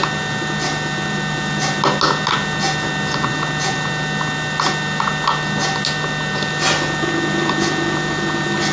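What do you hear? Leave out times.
Small plastic toy figures clicking and tapping at irregular moments as they are handled and set down on a wooden tabletop, over a steady electrical hum.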